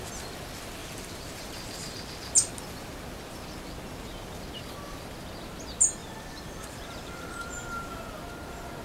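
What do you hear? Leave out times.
Birds chirping.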